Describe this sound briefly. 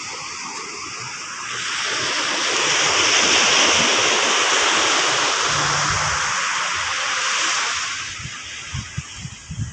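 Sea waves washing onto a beach.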